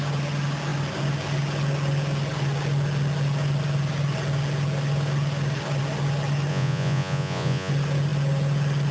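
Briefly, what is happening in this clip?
Industrial carpet-washing machinery running: a steady, loud low hum with a constant hiss over it and no break.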